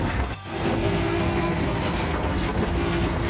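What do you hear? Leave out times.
Fishing boat's engine running steadily under way at sea, with wind buffeting the microphone.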